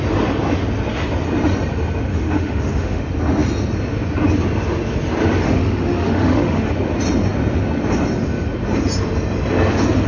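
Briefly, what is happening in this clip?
Freight train rolling steadily past a grade crossing: continuous rumble of the cars with the wheels clacking over the rail joints.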